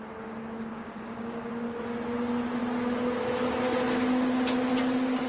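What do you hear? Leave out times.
Transrapid-type maglev train approaching.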